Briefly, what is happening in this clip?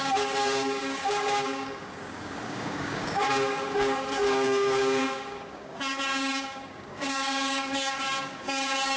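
Air horns of passing Scania lorries sounding a series of loud, long blasts, several notes at once, with the chord changing from one blast to the next and short breaks between them.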